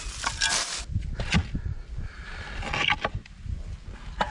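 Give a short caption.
Hole being dug by hand with a shovel and a clamshell post-hole digger.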